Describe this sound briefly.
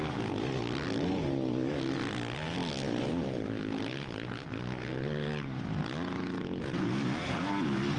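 Several motocross bikes racing, their engines revving up and down through the gears as they corner and jump, one over another.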